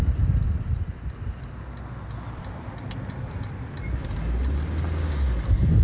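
Cabin noise of a Saab 9-5 on a rough road: a low rumble from the tyres and engine that eases as the car slows through a turn, with a light ticking about three times a second throughout, then grows loud again about five and a half seconds in as the car pulls away.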